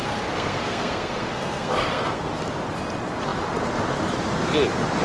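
Ocean surf washing steadily on the beach, with wind on the microphone, and a brief short sound about two seconds in.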